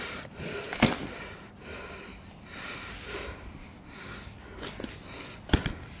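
Footsteps on asphalt with rustling handling noise from the phone and backpack, and two sharp knocks, the louder one near the end.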